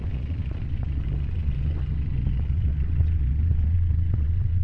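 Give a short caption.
Toyota Sunrader's 22R four-cylinder engine idling, a steady low rumble that grows slightly louder.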